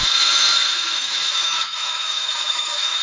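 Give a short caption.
Table saw running and ripping a wooden fence board lengthwise against the rip fence: a steady high whine over a hiss of cutting.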